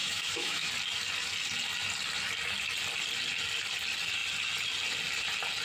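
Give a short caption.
Whole climbing perch (koi fish) frying in hot oil in a non-stick pan. The steady sizzle grows louder as more fish go into the pan, with a few sharp clicks of the spatula.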